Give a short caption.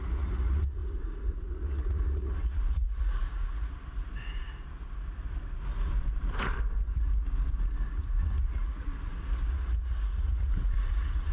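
Wind buffeting an action camera's microphone as a windsurf board sails fast over choppy water, with a steady low rumble and the rush and hiss of spray off the board.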